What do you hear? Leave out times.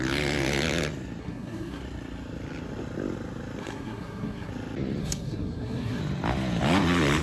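Dirt bike engine revving hard on a motocross track, its pitch climbing and dropping with throttle and gear changes as the bike rides past.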